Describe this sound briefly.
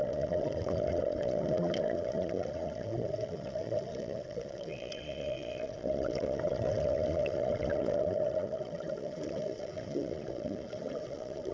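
Scuba diver breathing through a regulator underwater.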